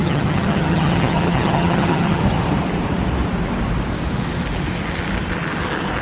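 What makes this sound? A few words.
traffic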